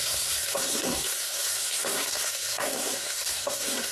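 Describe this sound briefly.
Chopped onions sizzling in hot oil in a metal pressure cooker.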